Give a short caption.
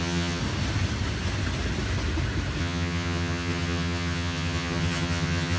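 Loaded freight cars, rock gondolas and hoppers, rolling past at close range: a loud, steady rumble of steel wheels on rail, heaviest in the low end.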